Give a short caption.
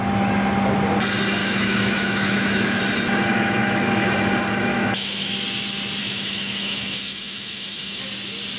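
Steady mechanical hum with several held tones over a hiss, from the running machinery of a newly installed oxygen-generating plant. It changes character abruptly several times.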